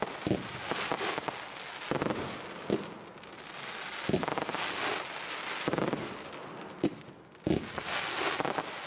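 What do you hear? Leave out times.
Fireworks display of rising comets and aerial shells.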